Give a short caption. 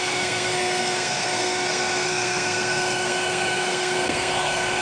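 Plunge router running at steady full speed with a constant high whine, its bearing-guided bit trimming out a bridge pocket in a guitar body along a template.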